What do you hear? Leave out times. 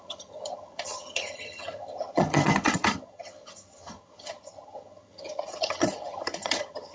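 Small parts and tools being handled.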